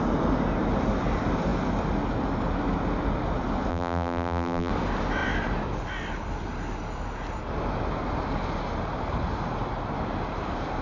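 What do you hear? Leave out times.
Low steady rumble of the passing cargo ship Moezelborg, with wind noise.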